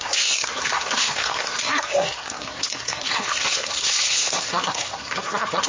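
Small wet blue beads clicking and rattling against each other and the shell as fingers stir them inside an open freshwater mussel shell, with water trickling. The sound comes in a few irregular bursts.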